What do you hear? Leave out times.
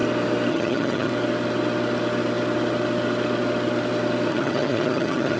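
Reef aquarium equipment humming steadily, with low and middle steady tones over a hiss.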